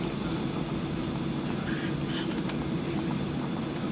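Cabin noise of a Boeing 737-800 taxiing, heard from a seat over the wing: the CFM56-7B engines running at low thrust as a loud, steady low drone and rumble.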